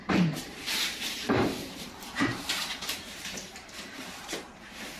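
Long-handled broom sweeping a floor in strokes: four sharp knocks of the broom against the floor, most followed by a short brushing swish of the bristles.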